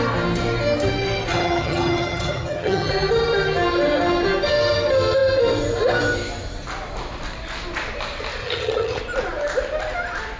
Sitting inside seating area, Shopping street sounds, The sound of the crowd, walking out of the rest area, Binaural recording, Zoom H6+ Soundman OKM II
Hsinchu County, Guanxi Township